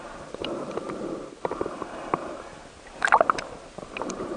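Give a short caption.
Muffled underwater noise heard through a camera's waterproof housing: irregular gurgling and sloshing of moving water, with sharp knocks on the housing.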